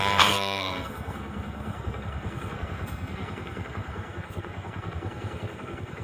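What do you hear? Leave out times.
Zebu cattle mooing.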